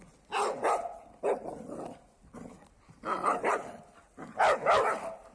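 Dog barking in four bursts of several loud barks each, with short pauses between.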